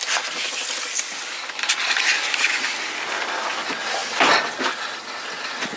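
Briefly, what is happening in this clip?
Handling noise from a handheld camera being carried around a pontoon boat: rustling and small knocks over a steady hiss.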